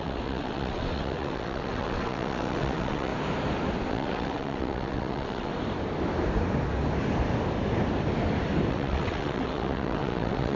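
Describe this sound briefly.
Surf breaking and washing over rocks in a steady rush, with wind buffeting the microphone.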